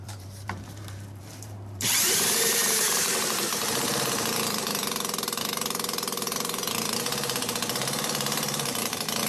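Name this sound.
model engine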